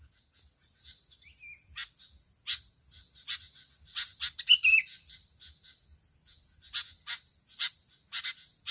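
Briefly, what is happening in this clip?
Bulbuls calling: runs of quick, sharp chattering notes.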